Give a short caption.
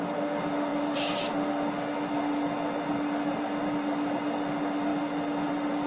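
CNC router spindle running at one steady pitch together with its dust-extraction vacuum while cutting and engraving a fascia panel. A few brief hissy bursts come and go over the steady sound.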